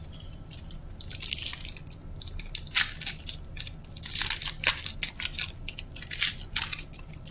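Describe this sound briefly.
Foil trading-card pack wrapper crinkling and crackling as hands tear it open and pull the cards out, in irregular bursts of crackle.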